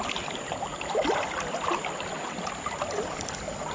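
Shallow river water gurgling and splashing, a steady wash with many small uneven splashes.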